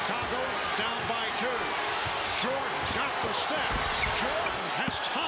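Basketball arena crowd noise during live play, with raised voices rising and falling through it and a ball bouncing on the hardwood court.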